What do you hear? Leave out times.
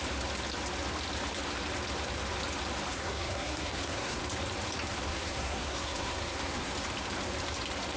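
Steady rain, heavy enough to flood the yard and street, falling on grass and ground, with many close drops ticking through the hiss.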